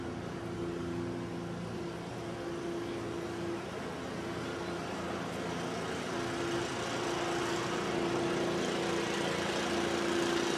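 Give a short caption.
An engine running steadily, its pitch wavering slightly, slowly growing louder.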